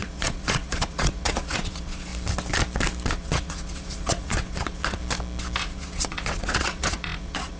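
Tarot cards being shuffled by hand: a continuous run of quick, irregular soft card flicks and slides.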